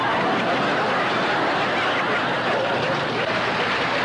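Studio audience laughing: a steady, dense wash of many people's laughter.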